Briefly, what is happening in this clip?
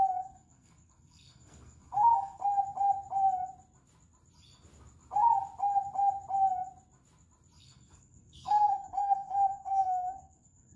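Zebra dove (Thai-bred 'perkutut bangkok') cooing. Each phrase opens on a higher note and runs into a quick string of lower notes.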